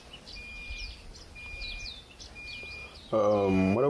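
Birds chirping outdoors: a short falling chirp repeated about twice a second, with a steady high tone that comes and goes. A voice starts talking near the end.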